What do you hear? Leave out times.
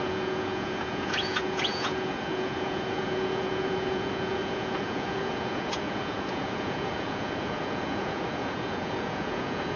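Steady flight-deck noise of a Boeing 747-400ERF with all four engines running at idle and the APU running, a constant hum with several fixed tones.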